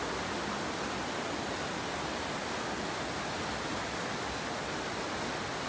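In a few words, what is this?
river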